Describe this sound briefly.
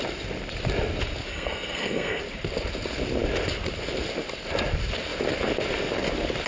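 Cross-country skis sliding and swishing over packed snow on a dog-towed run, with a few sharp clicks.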